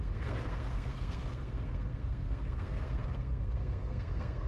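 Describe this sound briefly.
Sea ambience.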